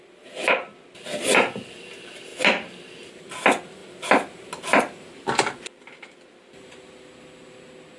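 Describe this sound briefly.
Kitchen knife slicing garlic cloves on a wooden cutting board: about seven separate, unhurried cuts.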